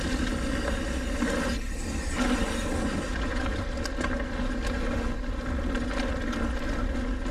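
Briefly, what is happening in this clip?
Wind on the camera microphone and knobby tyres rolling over a dirt fire road as a Trek Roscoe 8 hardtail mountain bike descends at speed, with a steady whirring tone throughout.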